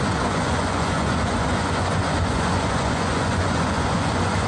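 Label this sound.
rushing noise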